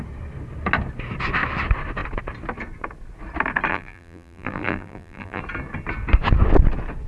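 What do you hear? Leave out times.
Anchor chain being handled at a boat's bow: scattered metallic clicks and rattles.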